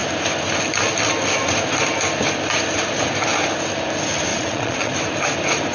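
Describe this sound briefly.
Crisp flatbreads being crushed by hand in a metal bowl.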